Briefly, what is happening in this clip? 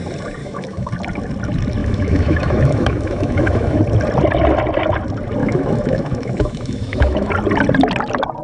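Underwater scuba breathing: exhaled bubbles from a diver's regulator rush and bubble past the camera, muffled by the water and the housing.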